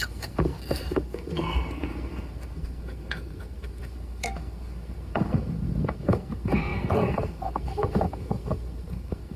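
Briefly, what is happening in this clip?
Scattered light clicks, taps and rustles of handling at a table, beginning as a rock is lowered into a glass beaker of hydrogen peroxide.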